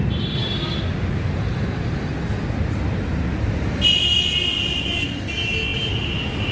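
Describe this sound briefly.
Steady low traffic rumble from nearby roads, with a few brief high-pitched horn toots.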